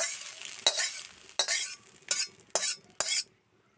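Metal spatula scraping fried scrambled egg out of a metal kadai onto a steel plate: about seven quick scrapes, stopping about three seconds in.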